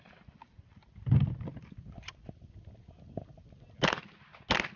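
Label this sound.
gunfire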